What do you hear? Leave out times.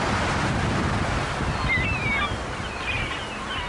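Sea surf washing onto a sandy beach, a steady rushing noise with some wind.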